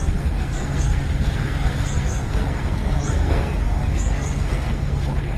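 Boat engine running with a low, steady drone, while a small bird gives short, high chirps, mostly in pairs, about every second.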